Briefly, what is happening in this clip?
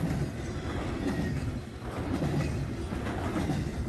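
Freight cars of a doublestack intermodal train rolling past at speed: the steel wheels click in a steady, repeating rhythm over a constant rumble.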